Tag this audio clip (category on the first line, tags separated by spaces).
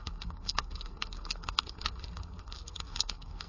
Sound effects > Objects / House appliances
nintendo-ds console play fidget Blue-Snowball Blue-brand foley